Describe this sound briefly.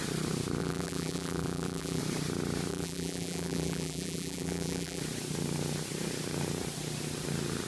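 Scottish Fold cat purring close up: a steady, low, continuous rumble.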